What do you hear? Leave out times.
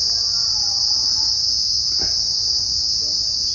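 Steady high-pitched background chorus of crickets, unbroken through the pause.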